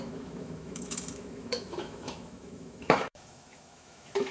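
Cooking pot and utensils on a kitchen hob: a steady low hum with a few light clinks, then a louder knock of metal about three seconds in.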